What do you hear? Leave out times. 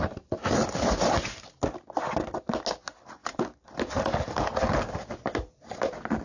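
Cardboard-backed plastic blister packaging being handled, crinkled and torn open in irregular bursts, with a few louder rips.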